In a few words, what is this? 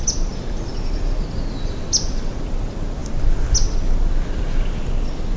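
bird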